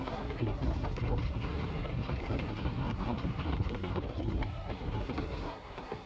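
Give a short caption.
Wind buffeting the camera microphone of a mountain bike riding a forest dirt trail, mixed with the tyres rumbling over the rough ground and the bike rattling. It is continuous and uneven, rising and dipping with speed.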